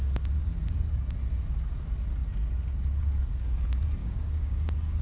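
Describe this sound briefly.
Steady low rumble of a truck's engine and tyres heard from inside the cab while it drives slowly over a snowy road, with faint scattered ticks throughout.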